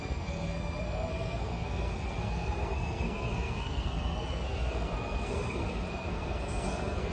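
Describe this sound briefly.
Washington Metro subway train in an underground station.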